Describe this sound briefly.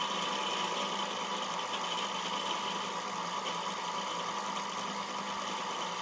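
Drill press running and boring a hole through a flat metal knife part: a steady motor hum with fixed tones.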